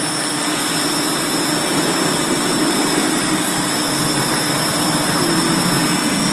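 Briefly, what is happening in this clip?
Parrot Anafi quadcopter drone in flight: a steady propeller buzz with a hum that wobbles slightly in pitch now and then.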